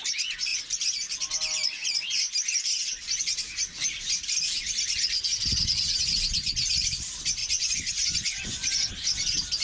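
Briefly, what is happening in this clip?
A dense, continuous chorus of many small caged birds chirping rapidly at a high pitch.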